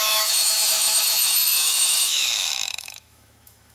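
Handheld electric bone saw running as it cuts through a cadaver's sacrum, a steady high whine over a grinding noise. Its pitch drops and it winds down to a stop about three seconds in.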